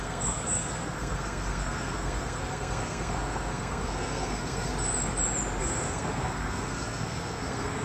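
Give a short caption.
Heavy construction machinery running at a distance: a steady low engine rumble.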